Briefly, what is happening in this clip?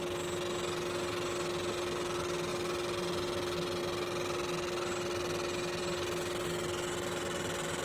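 60-watt MOPA fiber laser engraving stainless steel: a steady buzzing hum with one constant tone over an even hiss, with no break or change in level.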